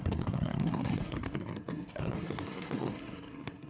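Fireworks going off: a rapid string of sharp crackling pops over a low rumble. The pops thin out and the sound fades over the last second or so.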